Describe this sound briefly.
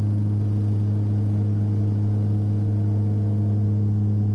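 Twin Garrett TPE331 turboprop engines and propellers of a BAe Jetstream 31 in the climb after takeoff, heard from inside the cabin: a loud, steady drone with a deep low hum and its overtones, unchanging throughout.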